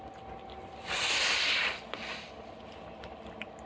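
A dog breathing out once, hard through the nose: a short hiss about a second in lasting under a second, followed by a small click.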